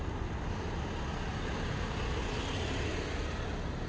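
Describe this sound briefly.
Street ambience: cars pass now and then over a steady low rumble of traffic.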